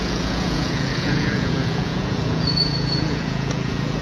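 Indistinct murmur of many people talking over a steady low hum, with a brief faint high tone about three seconds in.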